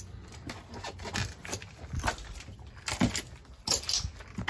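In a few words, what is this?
footsteps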